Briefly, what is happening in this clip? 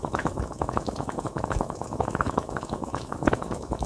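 Sundubu-jjigae (spicy soft tofu stew) bubbling at a full boil in a black pot: a steady stream of small pops and bubbling.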